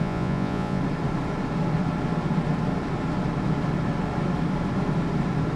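Steady room noise: an even hum and hiss of ventilation, unchanging throughout.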